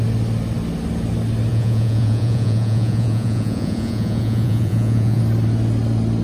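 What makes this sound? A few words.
airplane engine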